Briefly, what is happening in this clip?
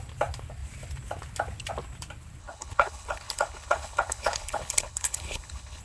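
Puppies suckling at their mother dog.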